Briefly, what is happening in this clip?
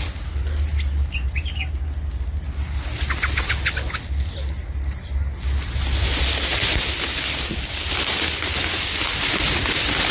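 A few faint short bird chirps.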